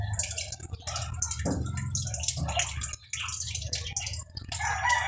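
Small clicks and rustling of fingers working nylon fishing line through a small metal fitting, over a steady low hum. Near the end a rooster starts to crow.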